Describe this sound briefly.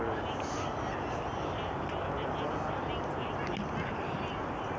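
Outdoor football-practice ambience.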